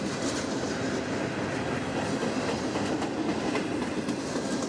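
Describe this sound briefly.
Freight train's gondola cars passing at speed, steel wheels running on the rails in a loud, steady rush of noise with scattered clicks.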